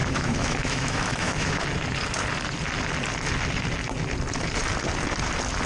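Mountain bike tyres crunching over loose rock and gravel on a fast descent, with sharp clicks and rattles from stones and the bike and a steady low rumble underneath. The sharpest clicks come about four and five seconds in.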